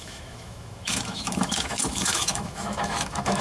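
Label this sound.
screws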